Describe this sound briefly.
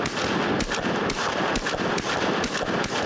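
Two 9mm Staccato 2011 pistols, a Staccato P and a Staccato C2, fired together in rapid alternation, about twenty shots.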